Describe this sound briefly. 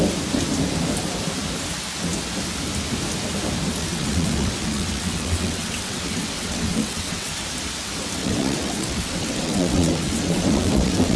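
Steady rain falling on trees, with thunder rumbling in repeated long rolls.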